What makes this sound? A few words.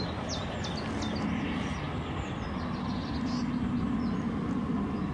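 steam train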